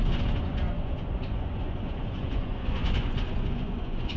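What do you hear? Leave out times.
City bus driving along a street, heard from inside near the front: a steady engine and road rumble with frequent rattles and knocks from the body.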